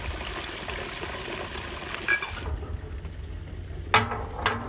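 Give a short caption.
Spring water pouring steadily from a stone spout onto rocks and into a cast-iron kettle.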